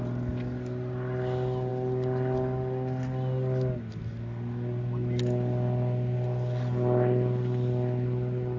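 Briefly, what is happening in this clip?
Propeller-driven aerobatic monoplane's piston engine droning overhead as it flies manoeuvres.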